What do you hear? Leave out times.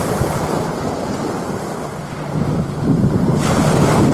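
Wind gusting over the microphone with small waves breaking along the shore, swelling and falling.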